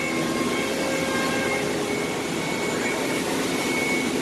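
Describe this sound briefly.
CNC router spindle at 18,000 rpm routing a decorative pattern into a wooden door panel, with the vacuum hold-down pump running.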